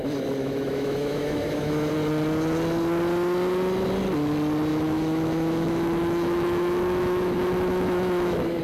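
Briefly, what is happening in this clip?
Praga DD2 kart's Rotax 125 cc two-stroke engine at racing speed, heard onboard, its pitch climbing on the straights and falling off into corners.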